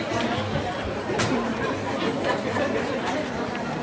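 Many people chattering at once, a hum of overlapping voices with no single clear speaker and no handpans being played. A single sharp click comes about one and a half seconds in.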